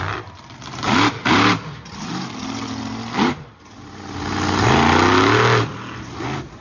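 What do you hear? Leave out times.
Monster truck engines revving hard, the pitch repeatedly climbing and dropping.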